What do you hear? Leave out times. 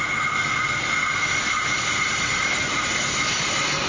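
Pacific National container freight train passing behind NR-class diesel-electric locomotives.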